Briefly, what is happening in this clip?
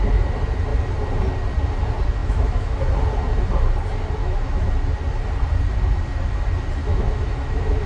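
Interior running noise of a Yongin EverLine light-rail car (Bombardier ART 200 with linear induction motor) cruising on the track: a steady low rumble of wheels on rail with a thin, steady high whine and a few faint clicks.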